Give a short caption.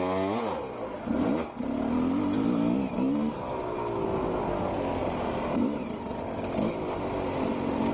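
Enduro dirt bike engine revving up and down again and again as it is ridden.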